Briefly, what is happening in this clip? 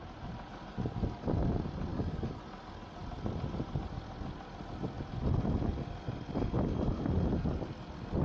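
Belarus 1221 tractor's six-cylinder diesel engine running steadily, with several short louder bursts over it.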